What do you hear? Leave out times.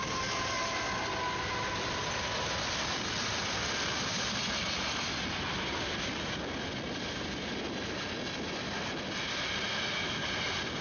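A long freight train of open-top hopper cars rolling past, a steady rumble and clatter of wheels over the rails, with thin wheel squeals now and then.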